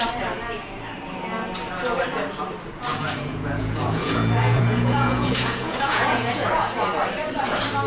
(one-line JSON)
{"date": "2009-09-22 11:37:00", "description": "Sounds inside Indego Indian Restaurant in Shirebrook, Derbyshire.", "latitude": "53.20", "longitude": "-1.21", "altitude": "92", "timezone": "Europe/London"}